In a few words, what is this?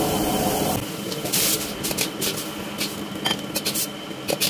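wok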